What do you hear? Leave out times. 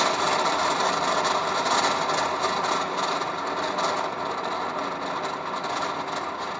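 Transducers vibrating the body of an overhead projector and sheets of transparent paper, driven from an amplifier.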